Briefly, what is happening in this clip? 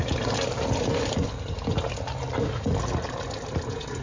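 Water poured into a metal pot of chicken and potato curry gravy, with stirring and a few sharp knocks against the pot.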